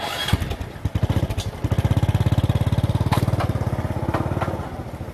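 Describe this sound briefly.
A small engine running nearby with a rapid, even pulse.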